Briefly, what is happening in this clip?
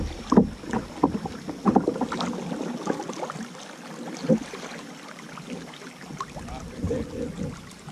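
Canoe paddling: irregular splashes and short knocks of the paddle in the water and against the hull.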